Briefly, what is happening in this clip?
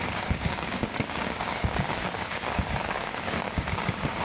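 Vedikkettu (Kerala temple-festival fireworks).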